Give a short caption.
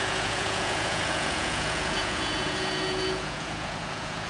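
Heavy lorries, cars and a motorcycle driving through a steep hairpin bend: continuous engine hum and road noise.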